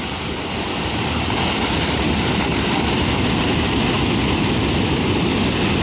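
Ocean surf breaking and washing over a flat rock shelf, a steady rush of water that grows louder over the first couple of seconds.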